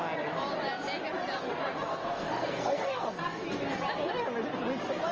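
Speech only: several voices talking over one another in steady chatter.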